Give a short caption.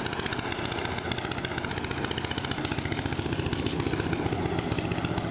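Engine-driven rice thresher with a water-cooled engine running continuously as bundles of rice stalks are fed into its drum. The pitch wavers up and down as the machine takes the load.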